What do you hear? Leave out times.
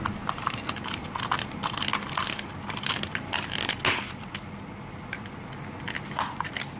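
Small screwdriver fastening screws into the plastic shell of a lamp foot switch: irregular clicks, scrapes and rustling as the switch is handled and the screws are turned.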